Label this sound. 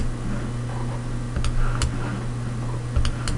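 computer mouse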